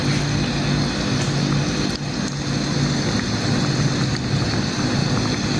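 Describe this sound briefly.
Moong dal pakora batter sizzling as it drops into hot oil in a kadai, over a steady low hum.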